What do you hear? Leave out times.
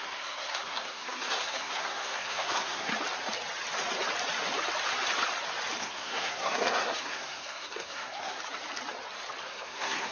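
Water trickling and babbling steadily, with many small splashes and drips, gently swelling and easing.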